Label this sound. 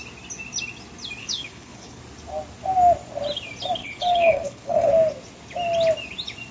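dove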